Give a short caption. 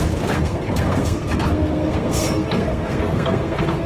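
A 1959 Gotha T57 tram running along the track, heard from the driver's cab. The traction motors whine and rise in pitch as the tram gathers speed, over a steady rumble. Sharp clicks and clatter from the wheels come over rail joints throughout.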